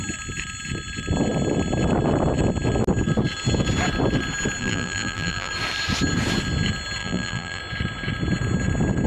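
Railway level-crossing warning bell ringing continuously as the crossing's red signal is lit, over a loud, uneven low rumble.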